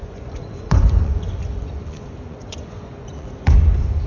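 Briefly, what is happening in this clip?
Basketball bouncing on a wooden gym floor.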